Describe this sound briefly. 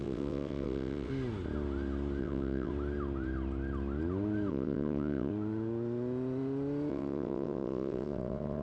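Kawasaki ZX-25R four-cylinder engine heard from the rider's seat: the revs fall to a low rumble as the bike slows.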